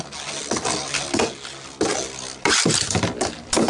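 Beyblade spinning tops whirring in a plastic stadium, with a string of sharp clashes and knocks as they hit each other and the stadium walls, the loudest a little before three seconds in and near the end.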